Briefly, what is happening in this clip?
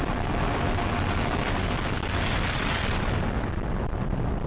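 Loud cinematic sound-design build.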